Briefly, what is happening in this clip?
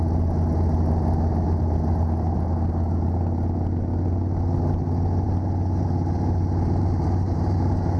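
Motorcycle engine running steadily at cruising speed, heard from a rider's helmet camera, with road and wind noise.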